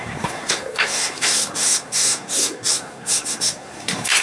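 Aerosol can of matte black spray paint hissing in short, quick squirts, about two or three a second, with a louder, rattly burst about four seconds in.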